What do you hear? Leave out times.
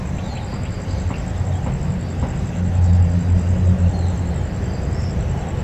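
A diesel engine idling as a steady low rumble that swells and fades, with faint bird chirps above it.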